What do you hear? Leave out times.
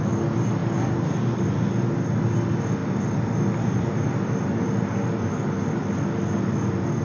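Crickets chirping in an even, pulsing rhythm, faint and high-pitched, over a low steady hum.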